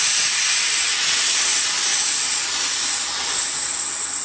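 Steady hiss of compressed air escaping from the opened drain valve at the bottom of a Campbell Hausfeld twin-tank air compressor, releasing the tank's pressure.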